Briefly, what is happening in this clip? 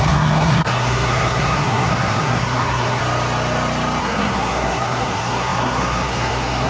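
Champion 10,000-watt dual-fuel portable generator, running on propane, electric-started.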